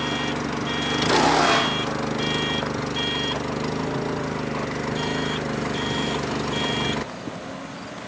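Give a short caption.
Propane forklift engine running, with its back-up alarm beeping in two runs of evenly spaced high beeps.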